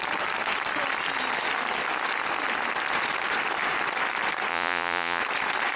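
A large crowd applauding, a dense steady clapping that starts suddenly and holds at full strength.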